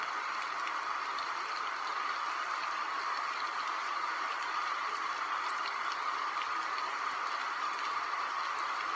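A steady, even hiss of noise, unchanging, with no speech over it.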